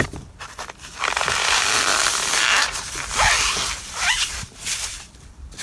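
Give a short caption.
Dry floral foam packed in cornstarch being squeezed and crumbled by hand.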